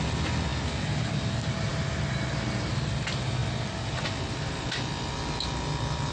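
Steady low mechanical hum, with three short sharp clicks in the second half, the middle one the loudest.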